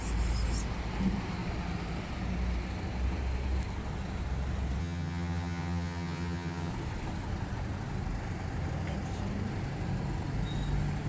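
Steady low rumble of motor-vehicle traffic on the street.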